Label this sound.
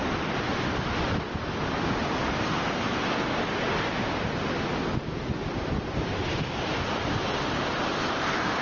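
ocean surf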